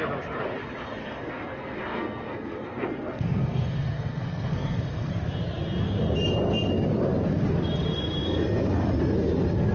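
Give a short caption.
Jet aircraft of an aerobatic display flying overhead, their engine noise rising and falling as they manoeuvre.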